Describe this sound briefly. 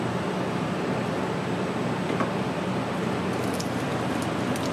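Smoked pork shoulder being pulled apart by gloved hands.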